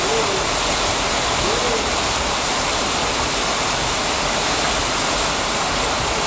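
Mountain creek whitewater rushing and pouring through a narrow rock gorge: a steady, unbroken rush of water.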